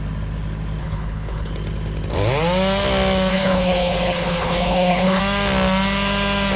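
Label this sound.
chainsaw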